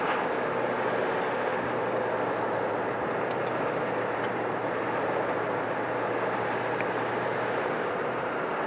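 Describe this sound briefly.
Steady road and engine noise inside a moving car's cabin, with a low engine hum that fades in and out.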